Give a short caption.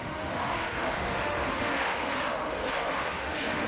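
Jet engines of an AnadoluJet Boeing 737 landing and rolling out along the runway.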